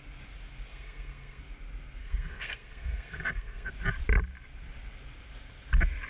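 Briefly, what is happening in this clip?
Fishing boat's engine running steadily while the boat is under way, with wind and rushing water. Scattered clatters and a few sharp knocks.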